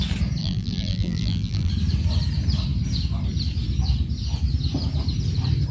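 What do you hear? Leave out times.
Chickens calling.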